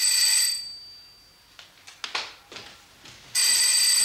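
Electric doorbell ringing twice: a short ring at the start and a longer ring about three and a half seconds later, a bright, steady, high-pitched bell tone. A few faint knocks or steps are heard between the rings.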